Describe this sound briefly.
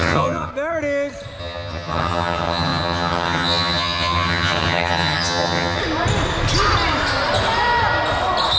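Basketball game in a gym: the ball bouncing on the court amid spectators' and players' voices, echoing in the large hall.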